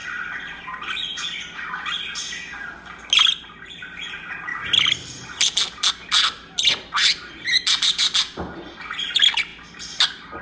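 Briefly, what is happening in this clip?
Budgerigar squawking and chattering.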